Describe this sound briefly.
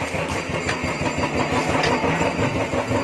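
Motorcycle engine running with a fast, uneven low throb.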